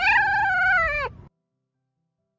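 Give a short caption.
Dog whining.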